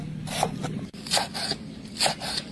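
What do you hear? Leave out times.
Large kitchen knife chopping onion and chili on a wooden cutting board.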